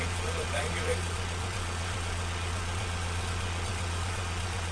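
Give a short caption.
Boat's inboard engine running steadily under way, a constant low hum heard from inside the wheelhouse.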